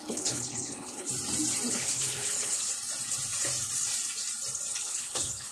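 Water running steadily, with a hissing rush like a kitchen tap left on.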